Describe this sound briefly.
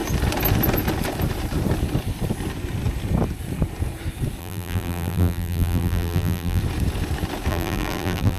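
Mountain bike riding fast down a dirt flow trail: tyres rumbling over the ground and the bike rattling and knocking over bumps.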